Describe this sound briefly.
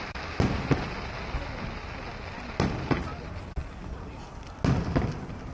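Aerial firework shells bursting.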